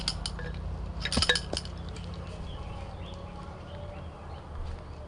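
Two short clusters of sharp clinks, one at the start and another about one and a half seconds in, over a low steady hum.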